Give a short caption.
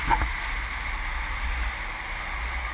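Longboard wheels rolling fast on asphalt, with wind rushing over the pole-mounted camera's microphone in a steady roar.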